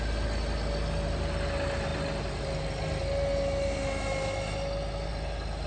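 Bobcat MT100 stand-on mini track loader's diesel engine running steadily as the machine drives on its tracks, with a steady high whine held over the engine.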